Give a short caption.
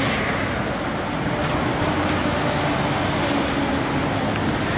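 Steady city street traffic noise, with a vehicle engine humming underneath.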